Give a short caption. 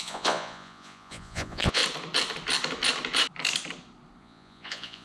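Cordless drill-driver run in three short bursts.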